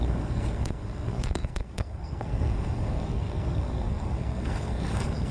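Low wind rumble on the microphone, with a cluster of five sharp clicks between about a half and one and a half seconds in.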